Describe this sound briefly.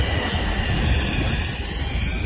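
Zip line trolley running along the steel cable in a steady rushing whir as a rider speeds past.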